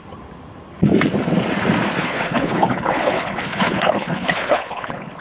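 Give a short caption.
Rustling and crackling of dense, broad-leaved water plants.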